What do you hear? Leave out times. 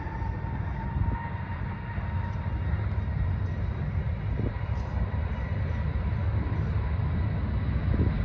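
Airbus A320-family twin-jet airliner on its takeoff roll. The engines' whine rises as they spool up to takeoff thrust.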